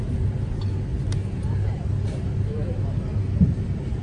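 A few faint taps of a knife cutting a tomato on a plastic cutting board, over a steady low motor hum.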